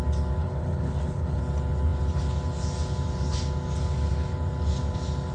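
Steady low machine hum with a faint, even drone of several steady tones, and a single faint click right at the start.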